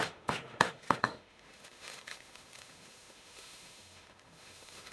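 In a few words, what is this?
mortar and pestle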